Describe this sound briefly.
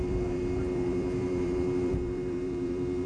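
Cabin sound of a Boeing 717-200's tail-mounted Rolls-Royce BR715 turbofans at takeoff thrust: a loud steady drone with a constant whine over a rumble, heard through the takeoff roll and into the climb.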